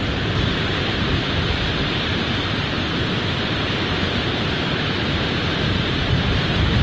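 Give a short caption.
Steady hiss of flowing river water, with low rumbling bumps on the microphone a few times.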